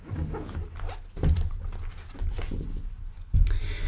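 Oracle cards being handled and spread across a cloth mat: quiet sliding and soft taps of card stock, with a dull thump near the end.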